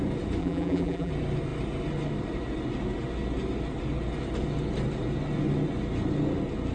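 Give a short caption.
Metal-cutting band saw running through metal stock.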